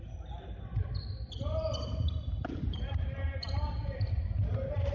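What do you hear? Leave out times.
Basketball being bounced and dribbled on a hardwood gym floor during play, with players and spectators calling out indistinctly, all echoing in a large gym.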